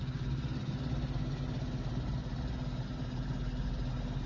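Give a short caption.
Akai GX-210D three-motor reel-to-reel tape deck running with its reels turning: a steady low motor hum, with a couple of faint clicks just after it begins.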